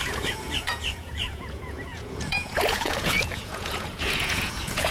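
A hooked largemouth bass splashing and thrashing at the surface as it is played close to the boat, with faint bird calls in the background.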